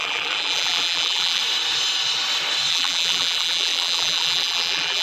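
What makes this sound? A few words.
machine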